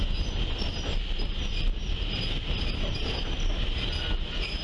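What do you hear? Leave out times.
Heritage steam railway train running slowly along a platform: low rumble from the running gear under high, wavering squeals from the carriage wheels on the rails.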